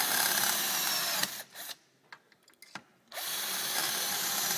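Electric drill boring screw holes through a roller ski's metal frame for a binding, in two runs: the first stops about a second in, its pitch falling slightly, and the second starts again after a pause of about two seconds.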